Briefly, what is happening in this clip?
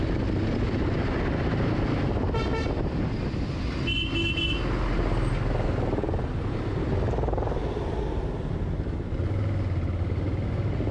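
Motorcycle riding along in slow traffic, its engine and road noise running steadily.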